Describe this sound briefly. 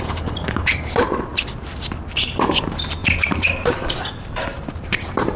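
Tennis serve and rally on an outdoor hard court.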